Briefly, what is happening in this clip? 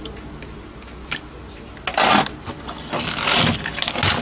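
Handling noise at a repair bench.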